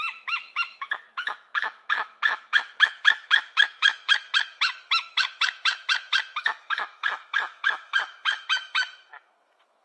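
White-tailed eagle calling: a long, rapid run of short yelping notes, about four a second, that stops about nine seconds in.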